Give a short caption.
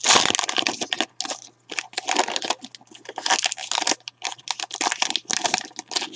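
Hands handling trading cards and a foil card-pack wrapper: irregular rustling and crinkling.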